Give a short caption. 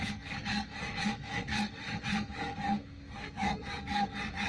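Samurai hand saw with coarse teeth cutting through a bark-covered log in quick, steady back-and-forth strokes, pausing briefly a few times.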